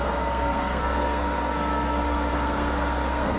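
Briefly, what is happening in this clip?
Diesel engine of a Putzmeister 56Z concrete boom pump truck running steadily under load, driving the hydraulic concrete pump while it pumps concrete. Held whining tones come and go over the steady running sound.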